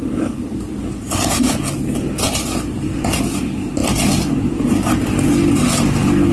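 Metal spoon digging and scraping through a plastic bowl of shaved ice: faint crisp crunches and clicks, starting about a second in and repeating irregularly.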